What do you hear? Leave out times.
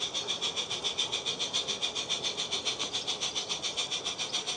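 Battery-powered 16mm-scale model of a Glyn Valley Tramway Beyer Peacock locomotive running with a train of coaches.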